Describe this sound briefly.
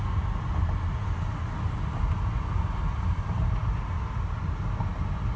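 Road noise inside a moving car's cabin: a steady low rumble of tyres and engine while driving at a steady speed.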